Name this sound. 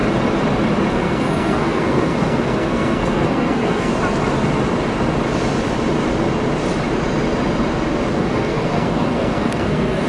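diesel locomotive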